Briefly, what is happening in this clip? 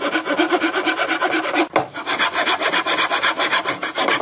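Thin-bladed hand saw cutting across a wooden board in rapid back-and-forth strokes, in three long runs of sawing with short breaks between. The breaks hold a few isolated knocks.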